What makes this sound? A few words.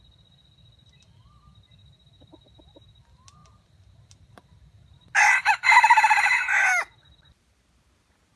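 rooster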